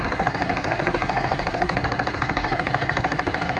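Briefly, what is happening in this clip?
An engine running steadily at idle, with an even, rapid pulse.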